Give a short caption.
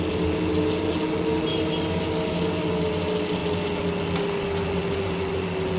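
Mountain bike rolling on asphalt: a steady hum from the knobby tyres and rushing wind on the camera.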